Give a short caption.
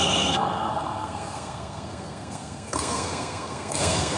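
Badminton doubles rally in a sports hall.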